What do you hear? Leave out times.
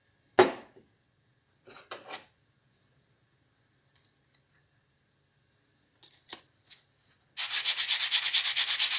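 Steel plane iron from a Falcon No.220 block plane rubbed back and forth flat on an oiled sharpening stone.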